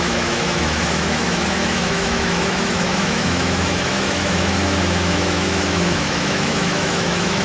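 Upper tier of a two-tiered mountain waterfall pouring into a rocky gorge: a steady, dense rush of falling water, recorded binaurally.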